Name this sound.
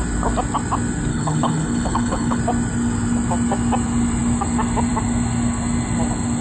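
chicken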